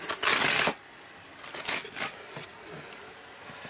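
Delivery packaging being handled: a loud half-second rustle about half a second in, then a few sharp clicks and knocks around two seconds in.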